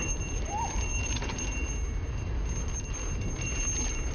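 Mountain bike rolling fast down a dry dirt trail strewn with leaves: wind buffeting the camera microphone with a steady low rumble, tyre roar on the dirt and light rattling from the bike, under a thin steady high whine.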